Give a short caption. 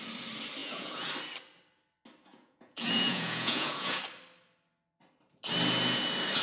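Cordless drill with a 5/16 bit boring three holes, one after another, through the sheet-metal wall of a Rec Teq Bullseye grill bowl, opening up small pilot holes. The first burst runs longest.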